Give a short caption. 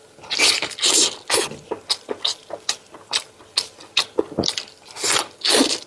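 Close-miked eating sounds of spicy sheep's head: biting, chewing and wet crunching of the meat and skin, in irregular sharp bursts.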